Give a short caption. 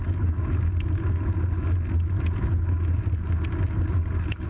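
Loud, steady, deep rumble of wind buffeting and road vibration picked up by a seat-post-mounted GoPro Hero 2 in its housing as the bicycle rolls over asphalt, with small ticks and knocks scattered throughout.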